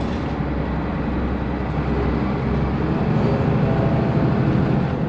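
Mitsubishi Fuso Aero Star (QKG-MP38FK) city bus heard from inside the cabin: its diesel engine and drivetrain running steadily under way. About halfway through, the deepest drone fades and a slightly higher engine note comes up.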